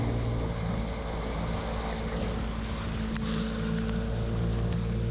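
A small outboard motor pushing an aluminium john boat, running steadily at cruising speed. Wind buffets the microphone and water rushes past the hull.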